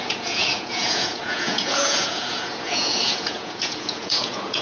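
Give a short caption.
Fingers mixing rice and chicken curry on stainless steel plates, with soft scattered clicks and scrapes of hand and food against the metal.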